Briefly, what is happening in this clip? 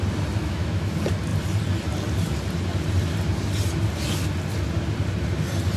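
A steady low mechanical hum with a rumble, with a few faint short scrapes of a knife cutting through raw beef on a plastic cutting board.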